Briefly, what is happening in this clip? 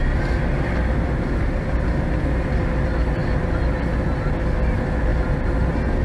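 Steady engine and tyre noise of a car driving on a snow-covered road, heard from inside the cabin.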